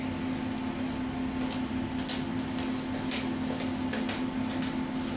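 A steady low hum, with a few soft footsteps on a wooden stage floor from about one and a half seconds in.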